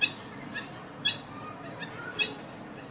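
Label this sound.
hamerkop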